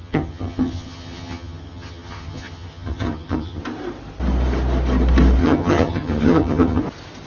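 A knock as a plastic pipe is set down on a plastic jug, then scratchy rubbing of a marker and gloved hands working around the pipe where it meets the jug. The rubbing is loudest and heaviest between about four and a half and six seconds in.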